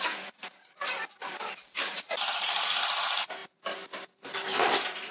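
Cordless impact driver driving screws through a steel hinge into a wooden frame: short stop-start bursts on the trigger, with one longer run of about a second and a half in the middle.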